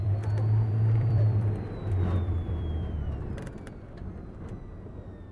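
Bus engine running in city traffic: a steady low hum that drops away after about three and a half seconds, with a faint high whine that rises and then falls.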